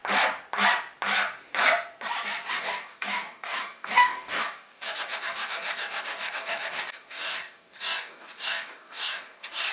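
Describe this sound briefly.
A wooden hammer handle is briefly scraped as it spins on a wood lathe.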